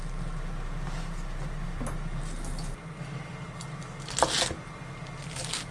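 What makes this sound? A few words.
knife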